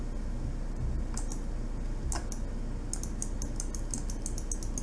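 Computer mouse clicking: a few separate clicks, then a quick run of small ticks lasting about two seconds, over a faint mains hum.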